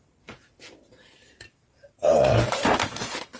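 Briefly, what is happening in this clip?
Wrapped present being picked up and handled.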